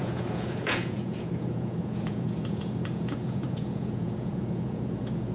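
A jar of peppercorns being handled over a steel saucepan: one sharp click about half a second in, then faint scattered light ticks and clinks, over a faint steady hum.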